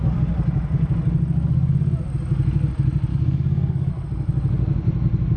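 Vintage Ducati Desmo race bike's engine running at a fast idle with a rapid, even beat. The revs dip briefly about two and a half seconds in and again a little over three and a half seconds in.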